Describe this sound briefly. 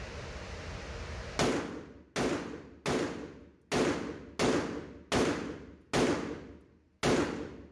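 Noveske AR-15 rifle fired on an indoor range, each shot ringing off the walls.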